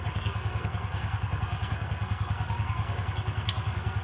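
A small engine running steadily with a fast, even pulse, and two short sharp clicks near the end.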